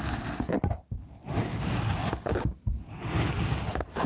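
Kinetic sand being sliced with a plastic cutting tool: a gritty scraping in several strokes with short breaks between them, and a sharp click a little under a second in.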